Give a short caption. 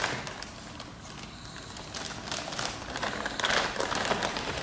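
Clear plastic bag crinkling and rustling as a small child handles it and rummages through the plastic toy letters inside, in two spells of quick small crackles.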